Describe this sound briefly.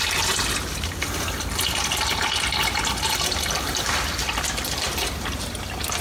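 Engine oil draining from a Ford Explorer's oil pan drain hole, a thin stream trickling steadily into a drain pan with many small drips and splashes.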